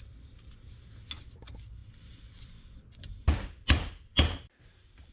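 Three hammer blows on a large socket, driving a rod wiper seal into a hydraulic cylinder's gland: sharp metallic strikes about half a second apart, each with a short ring, a little under three and a half seconds in. Before them come a few light clinks of the parts being handled.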